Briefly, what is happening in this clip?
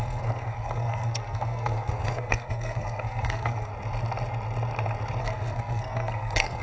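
Bicycle riding noise picked up by a handlebar-mounted GoPro Hero 4: a steady low rumble from the tyres and road vibration, with frequent small clicks and rattles from the camera mount shaking on the concrete path.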